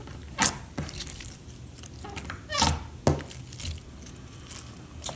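Fingers kneading and squeezing homemade pink glue-and-borax slime, making soft squishing sounds with a few short, sharp clicks, the loudest about three seconds in.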